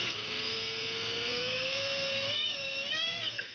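Hand-held electric ducted fan (EDF) running on the bench, giving a high whine. The pitch jumps up as the throttle is raised about a third of a second in, climbs slowly, wavers near three seconds, then falls as the fan is throttled back and spins down near the end. It doesn't sound very good: the fan is still out of balance with the balancing setting at the 3 o'clock position.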